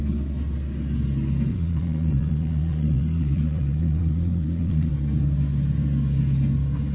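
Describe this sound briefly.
Diesel engine of a John Deere tracked log loader running steadily as it works its knuckleboom grapple, a low drone whose deeper hum fades and returns a few times as the load changes.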